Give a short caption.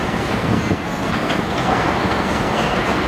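An R142A subway train runs along the elevated track into the station, its rumble building as it comes near.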